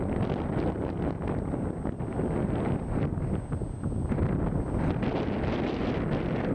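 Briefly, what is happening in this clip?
Wind buffeting the microphone.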